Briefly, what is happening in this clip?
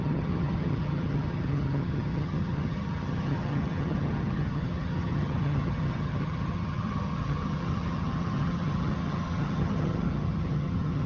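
Motorcycle under way: steady wind rush on the bike-mounted microphone over the engine's drone, whose pitch drifts slowly up and down with the throttle.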